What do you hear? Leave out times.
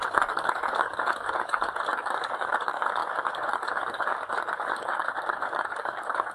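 Audience applauding.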